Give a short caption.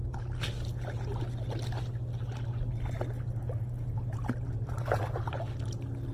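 A hooked bass being reeled in on a spinning rod: scattered small splashes and clicks at irregular moments over a steady low hum.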